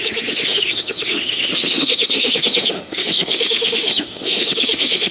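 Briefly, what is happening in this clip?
Black stork nestlings calling almost without a break in a fast, buzzy chatter, broken by short pauses.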